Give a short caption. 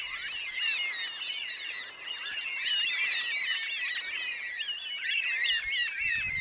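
A flock of black cockatoos calling continuously, many high squawking calls overlapping.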